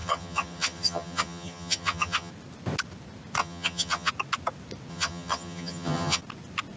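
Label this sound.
clicks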